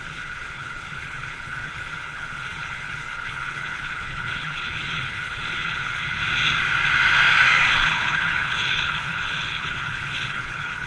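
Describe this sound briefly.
Motorbike riding through city traffic: wind rushing over the microphone with the engine running underneath and a steady high whine.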